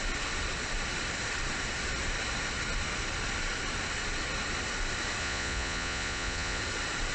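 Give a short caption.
Steady rushing of whitewater pouring over a low-head dam and churning below it.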